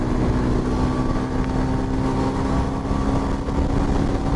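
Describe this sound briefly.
2024 Bajaj Pulsar 125's single-cylinder engine held at high revs near its top speed of about 100 km/h, a steady drone under heavy wind rush on the microphone.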